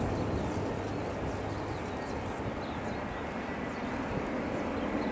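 Airbus twin-jet airliner's turbofan engines at takeoff thrust as it lifts off and climbs away, a steady rushing noise. A thin high whine comes in about halfway and slowly falls in pitch.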